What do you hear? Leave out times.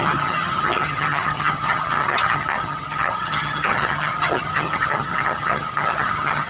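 Scattered small plastic clicks and taps from handling and fitting a smartphone into a tripod's spring-clamp phone holder, over a faint steady background hum.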